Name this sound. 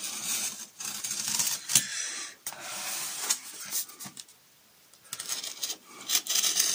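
utility knife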